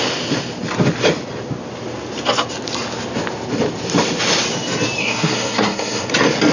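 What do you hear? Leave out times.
Hands working parts under a car.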